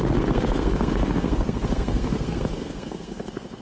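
Helicopter rotor chop, a rapid, even pulsing over a low rumble, fading away steadily.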